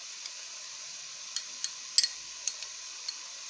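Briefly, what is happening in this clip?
Metal spoon stirring miso paste into water in a small glass bowl, clinking lightly and irregularly against the glass as the paste is worked to dissolve it.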